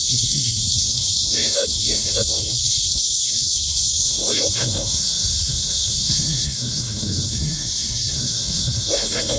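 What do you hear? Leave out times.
A loud, steady, high-pitched insect hiss, with a person's voice rising and falling beneath it several times.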